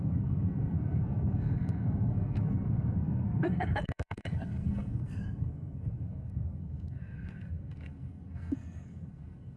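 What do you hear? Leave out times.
Low, steady rumble of a car driving, road and wind noise heard inside the cabin.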